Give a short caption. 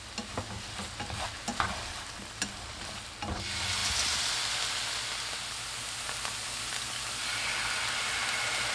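Food frying in oil in a frying pan, sizzling as it is stirred.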